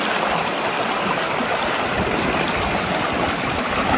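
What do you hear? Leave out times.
Shallow rocky creek running: a steady, faint rush of water over stones.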